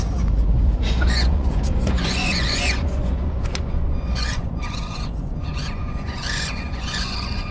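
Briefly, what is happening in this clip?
Small electric motor and gears of a 1/24-scale RC rock crawler whining as the truck crawls over rock.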